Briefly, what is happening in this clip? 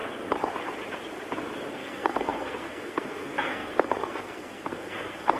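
Tennis ball struck back and forth in a rally on a clay court.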